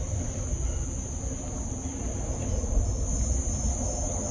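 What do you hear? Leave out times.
Insects chirring steadily at a high pitch.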